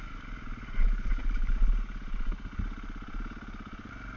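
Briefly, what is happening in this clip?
Enduro dirt bike engine running with the revs rising and falling as the bike works along a rough, rocky trail. Scattered knocks and clatter sound as it bounces over the ground.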